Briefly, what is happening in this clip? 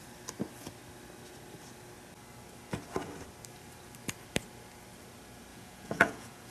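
Hard plastic figure parts and clear plastic stand pieces clicking and tapping as they are handled and set on a table: a handful of separate small clicks, a few of them in quick runs.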